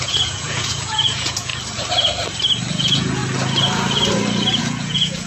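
Short, high chirps repeated over and over, a couple a second, from a small calling animal, over a faint low murmur that grows louder in the second half.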